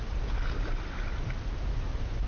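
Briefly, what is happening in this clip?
Canoe paddle strokes.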